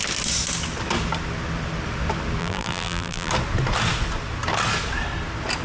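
Metal parts inside a stripped copier chassis clicking and knocking as they are worked loose by hand, a sharp tap every second or so, over a steady low hum.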